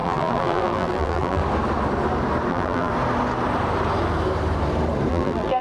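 Engines of classic Honda S-series roadsters running as the cars drive slowly past at close range, a steady low engine note.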